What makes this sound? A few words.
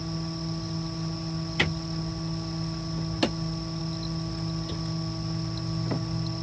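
electrical hum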